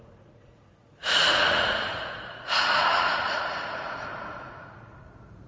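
A woman breathing heavily: two long, noisy breaths, the first starting about half a second in and the second a second and a half later, each starting suddenly and fading away.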